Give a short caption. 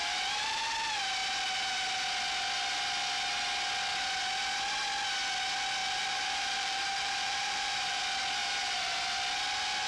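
Brushless motors and propellers of an Armattan Gecko 3 FPV quadcopter whining steadily in flight, heard up close from the quad's own camera.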